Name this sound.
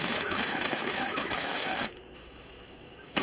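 welder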